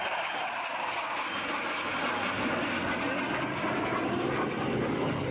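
F-16 Fighting Falcon fighter jet's engine roaring as it makes a solo high-speed pass, a loud, steady rushing roar.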